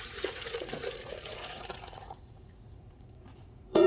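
Hot corn broth poured from a saucepan into a blender jar, splashing for about two seconds. Near the end comes one sharp metal clang that rings briefly.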